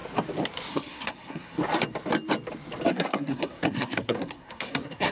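Irregular metallic clicks, clinks and rattles of a Lexus LX470 tailgate latch assembly and its linkage rods being worked free and handled.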